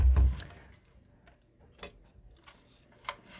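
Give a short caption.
A hand and arm working inside an open bookshelf speaker cabinet, pulling on the internal wiring.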